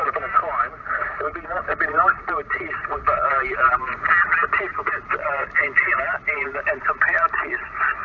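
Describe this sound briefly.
Voice of a distant station received over HF single-sideband radio and played through a Yaesu FT-857D transceiver's speaker: thin, band-limited speech, with multipath echo on the signal.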